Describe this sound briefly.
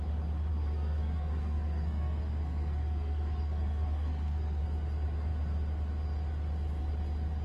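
Steady low rumble of a diesel-hauled Enterprise train standing at the platform, its Class 201 locomotive idling.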